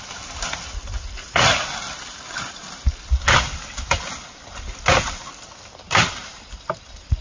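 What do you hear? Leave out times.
Machete chopping into a dead tree branch.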